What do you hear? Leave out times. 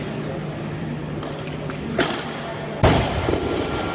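Loaded barbell with bumper plates dropped onto the weightlifting platform: a sharp clank.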